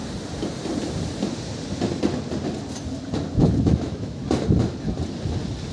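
Strong gusting wind of a dust storm buffeting the microphone: a heavy, uneven low rumble that swells in gusts, loudest about three and a half and four and a half seconds in.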